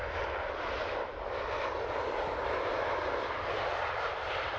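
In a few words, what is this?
jet engine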